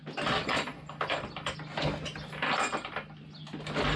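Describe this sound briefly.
Harley-Davidson Ironhead Sportster V-twin being kick-started over and over without catching.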